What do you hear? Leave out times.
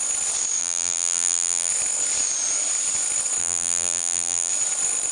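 Disc-type cocoa liquor grinding mill running steadily: a loud, even mechanical noise with a high, steady whine on top.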